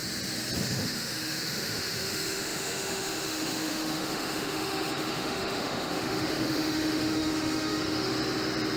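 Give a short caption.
Compact sidewalk sweeper running steadily with the hiss and scrape of its two rotating front brushes on paving stones.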